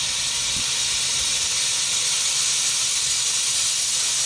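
Steady hiss of steam escaping from a 7.5-inch gauge four-truck Shay live steam locomotive, growing a little louder.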